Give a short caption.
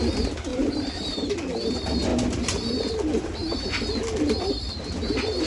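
A flock of domestic pigeons cooing without pause, many voices overlapping, with scattered clicks of pecking and wing flaps as they feed.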